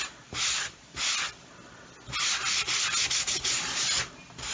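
Cloth rubbing teak oil into a beech-wood plaque in repeated back-and-forth strokes, a soft hiss with each stroke, a few separate strokes at first and then a quicker run from about halfway.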